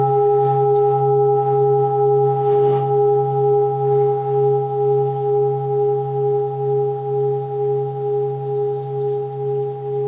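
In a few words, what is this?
bell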